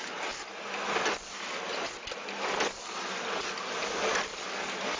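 Multi-material packaging machine for dry cat food running, with a steady hum and the rattle of kibble in its steel feed trays, broken by irregular mechanical clacks.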